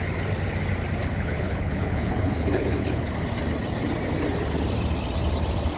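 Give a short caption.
Scania R340 truck's diesel engine idling steadily.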